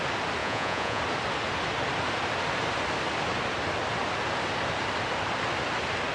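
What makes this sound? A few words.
river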